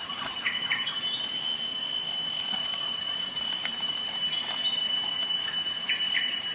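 A folding multi-tool pushed into a nylon belt sheath and the sheaths handled: a couple of sharp clicks at the start, then light handling noise, over a steady high-pitched whine.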